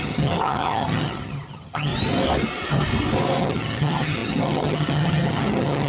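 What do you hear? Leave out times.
Kenwood electric hand mixer running with a steady high motor whine as its beaters churn thick fruit-cake batter in a steel bowl.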